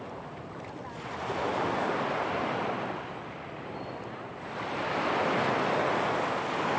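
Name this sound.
ocean waves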